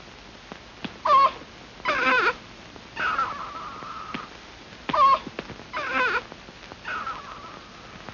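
Baby crying in bouts: two short cries and then a drawn-out wail, with the same pattern repeated a second time.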